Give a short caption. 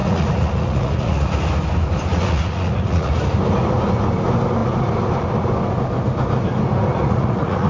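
Tram running along its track, heard from on board: a steady low rumble of steel wheels on rails, with a few sharper clicks as it passes over rail joints.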